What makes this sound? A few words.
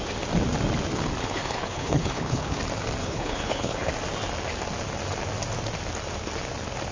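rain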